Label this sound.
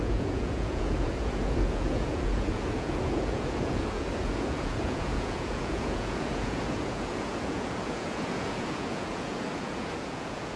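waterfall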